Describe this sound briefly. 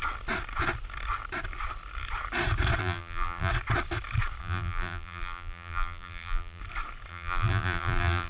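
Irregular rumbling and scraping from a GoPro Hero 3 travelling along a snow-packed road, heard through the camera housing.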